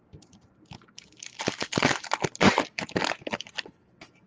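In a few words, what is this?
card pack wrapper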